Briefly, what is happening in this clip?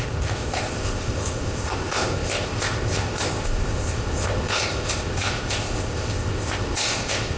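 A tarot deck being shuffled by hand, the cards clicking and snapping irregularly.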